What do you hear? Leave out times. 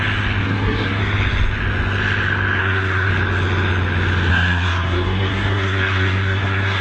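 Massey Ferguson 8130 tractor's diesel engine running steadily under heavy load as it drags a pulling sled slowly down the track.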